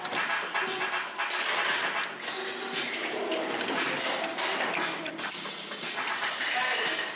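Claw machine in play: irregular metallic clicking and clattering as the claw moves and lowers, with a few sharper clacks spread through.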